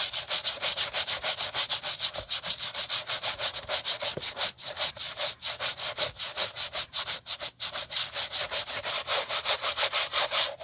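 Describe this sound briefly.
Bristle brush scrubbing a white leather sneaker in quick, continuous back-and-forth strokes, a dry rapid scratching.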